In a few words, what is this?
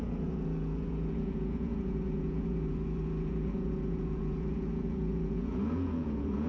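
outboard motor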